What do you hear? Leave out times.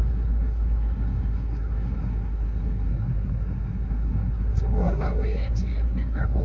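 Car engine running with tyre and road noise on a snow-covered road, heard from inside the cabin.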